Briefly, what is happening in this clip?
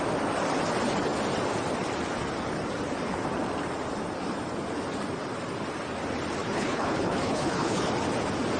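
Sea surf breaking and washing up a sandy beach.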